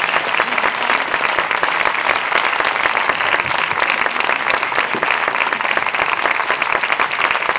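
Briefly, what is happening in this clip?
Audience applauding.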